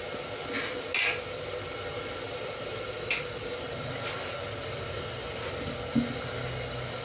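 A steel spoon clinking against a steel plate a few times, loudest about a second in, over a steady hiss of chutney frying on the gas stove.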